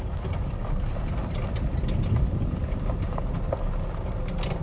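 Steady low rumble of wind on the microphone, with scattered light clicks of footsteps.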